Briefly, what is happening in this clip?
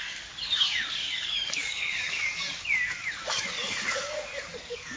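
Young macaques squealing: a rapid string of short, high calls, each dropping in pitch, overlapping one another without a break.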